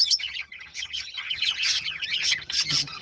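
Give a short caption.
Peach-faced lovebirds chattering and chirping without pause, high-pitched.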